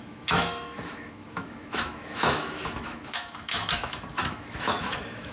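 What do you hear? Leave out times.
Irregular knocks, clicks and scrapes of powder-coated steel cargo-basket panels and their bolts being handled and fitted together.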